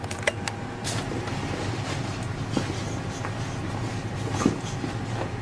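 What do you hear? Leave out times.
Boxer and Pomeranian play-wrestling: soft scuffling with a few sharp clicks and knocks.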